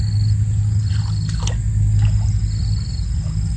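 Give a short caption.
Feet and hands squelching and splashing in shallow mud and water, in scattered short strokes, over insects chirping in short repeated calls and a steady low hum.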